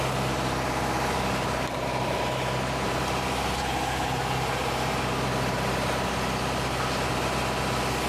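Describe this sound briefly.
Light single-engine airplane's piston engine and propeller droning steadily, heard from inside the cockpit on a landing approach.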